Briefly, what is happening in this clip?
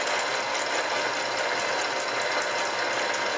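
Milling machine running with a freshly sharpened twist drill cutting into a metal plate.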